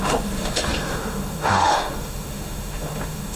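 A man lets out one breathy sigh, about one and a half seconds in, after a drink from a glass jar, with a few faint small clicks before it.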